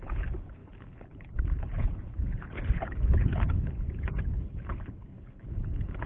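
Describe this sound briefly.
Water sloshing and lapping against the hull of a small fishing boat, with a low uneven rumble and scattered short knocks and splashes.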